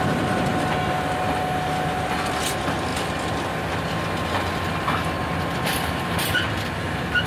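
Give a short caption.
Class 66 diesel-electric locomotive, its two-stroke V12 engine running under load, passing close by with a ballast train.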